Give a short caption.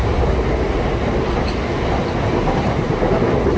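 A freight train double-headed by two Class 56 diesel locomotives, with Ruston 16-cylinder engines, approaches and passes at speed over the low idle of a diesel multiple unit standing at the platform.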